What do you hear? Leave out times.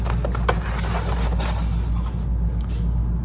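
Paper rustling and crackling as a signed paper poster is handled, with a few sharp crinkles, over a steady low hum.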